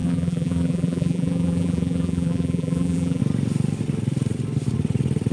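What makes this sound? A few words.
motorcycle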